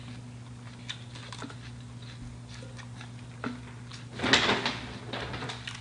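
Eating and handling sounds at a meal: a few faint clicks of cutlery and food, then a brief, louder crunching rustle about four seconds in. A steady low electrical hum runs underneath.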